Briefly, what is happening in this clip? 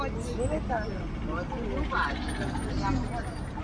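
Busy city street.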